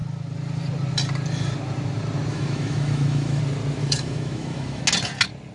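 A metal spatula clinks and scrapes on a steel griddle plate a few times, loudest near the end, over a steady low hum.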